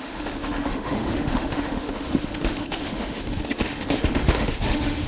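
Mountain bike descending a rocky, gravelly trail: tyres crunching over loose rock, with many quick knocks and rattles from the bike over the bumps and a low rumble of wind on the microphone.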